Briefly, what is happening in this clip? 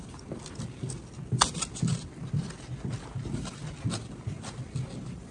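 Footsteps on a hard polished floor, an irregular series of low thumps.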